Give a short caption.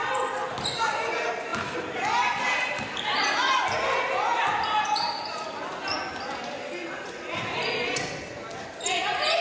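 A basketball dribbled and bouncing on a hardwood gym floor during live play, with players and spectators shouting and talking, all echoing around a large gym.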